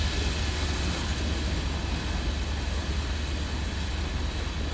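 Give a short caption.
Freight train rolling past, its wheels squealing on the rail.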